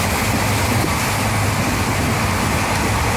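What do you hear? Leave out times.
Steady running noise of a moving Indian express train, heard from a passenger coach as it rolls along the track.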